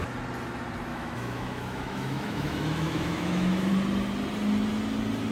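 Ford 7.3 Powerstroke turbo-diesel V8 making a pull on a chassis dyno. The engine note rises steadily as the rpm climbs, over the rush of the rear tyres spinning on the dyno rollers.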